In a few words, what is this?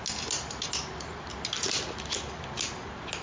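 plastic ball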